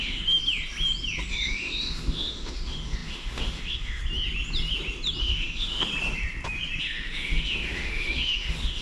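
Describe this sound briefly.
A dense chorus of small birds chirping and chattering, many short calls overlapping.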